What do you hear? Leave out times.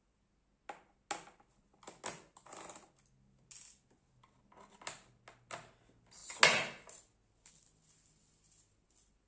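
Scattered clicks, taps and light knocks of an Acer Aspire ES1-531 laptop's plastic case and parts being handled during disassembly.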